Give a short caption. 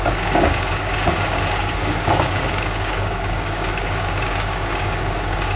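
A steady low mechanical hum throughout.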